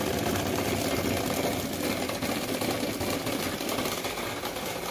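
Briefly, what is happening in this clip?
Homemade Bedini-style pulse motor generator running steadily with a fast mechanical whirr while it charges a lead-acid car battery.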